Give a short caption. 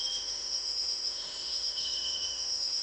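Crickets chirping steadily in a high, pulsing trill.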